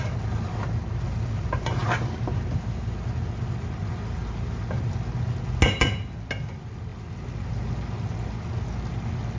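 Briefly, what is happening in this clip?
Spoon stirring water spinach and chicken in a steaming pot, with a soft sizzle and a few sharp clinks of the spoon against the pot.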